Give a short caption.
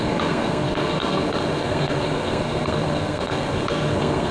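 Electric hand mixer on a stand running steadily while whipping cream as condensed milk is added.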